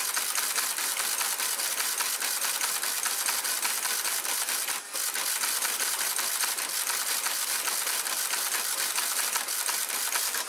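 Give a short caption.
Teletype FRXD reperforator/transmitter running: a steady, rapid mechanical clatter from the typing reperforator's punch and the walking-head tape reader, broken by several short pauses.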